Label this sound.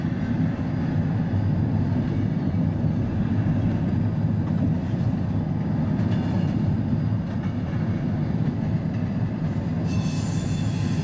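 freight train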